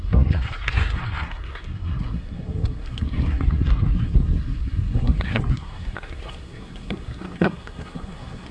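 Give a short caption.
Wind buffeting the microphone over splashes of paddle strokes and water lapping at a kayak.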